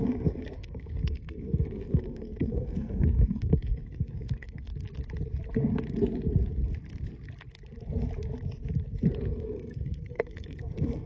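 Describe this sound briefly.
Muffled underwater noise picked up by a submerged camera: a loud, uneven low rumble of water moving around the microphone, with a faint crackle of small clicks over it.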